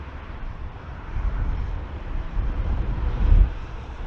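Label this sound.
jet engine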